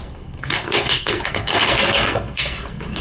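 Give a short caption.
Bag of dry cat food being torn open and handled: a run of sharp crackling clicks from the stiff bag.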